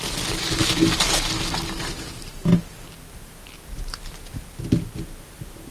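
Crinkling of a food wrapper being handled and folded in the hands, lasting about two and a half seconds. Then a sharp thump, the loudest sound, and a few softer knocks later on.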